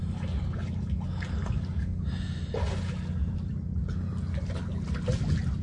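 Water trickling and lapping around a diver standing in harbor water at a dock, over a steady low hum. Louder stirrings come near the end.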